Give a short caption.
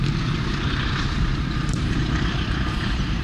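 Open-air football pitch ambience.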